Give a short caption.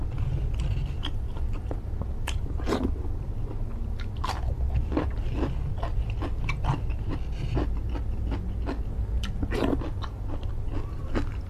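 Close-miked chewing: a man eating rice and curry chicken by hand, with scattered short mouth clicks over a steady low hum.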